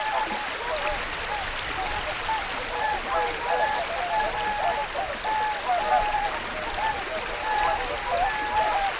Swans on the sea, Matsalu Nature Park, Estonia
swans, waves and wind
Lääne maakond, Eesti